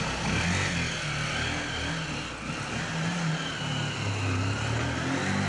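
Small delivery motorcycle engine running as the bike pulls away, its pitch rising and falling with the throttle. The sound starts suddenly.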